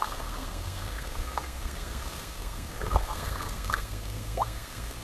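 Canoe drifting on a slow river: faint water lapping and trickling against the hull, over a steady low rumble, with scattered short bird chirps, one of them rising, near the end.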